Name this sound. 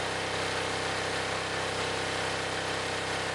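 diesel generator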